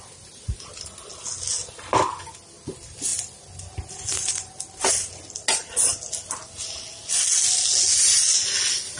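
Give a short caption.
Pav toasting in butter on a hot flat griddle (tawa), sizzling softly.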